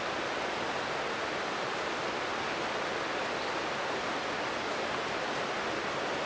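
A steady, even hiss with one sharp click near the end.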